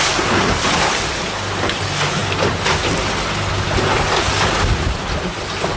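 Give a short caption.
Outboard motor running steadily as the boat moves under way, with wind buffeting the microphone and water rushing and slapping past the hull in irregular gusts.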